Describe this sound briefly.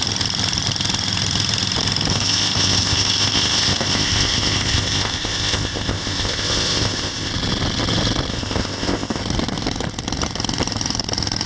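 Antique motorcycle engines running steadily at road speed, heard from a car driving alongside, over a steady rush of wind and road noise.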